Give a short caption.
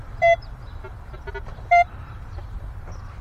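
Minelab Equinox 900 metal detector giving short target beeps at several pitches as its coil is swept over buried metal, mostly one mid tone with some higher and lower ones.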